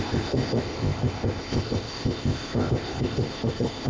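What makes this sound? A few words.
metal tapping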